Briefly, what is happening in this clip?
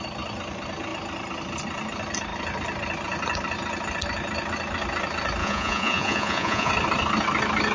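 City bus engine idling close by.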